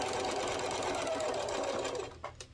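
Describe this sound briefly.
Singer Classic domestic sewing machine topstitching in several runs.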